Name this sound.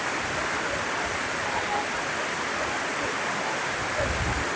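waterfall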